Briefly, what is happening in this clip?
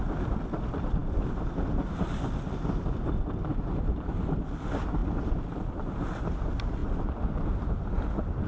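Wind buffeting the microphone over the rush of waves along the hull of a sailing yacht under way. The noise is loud and steady.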